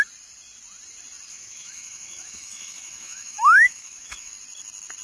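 Frog calling twice, about three and a half seconds apart: each call is a short whistle sweeping upward in pitch, the second one louder. A steady high-pitched drone of night insects runs underneath.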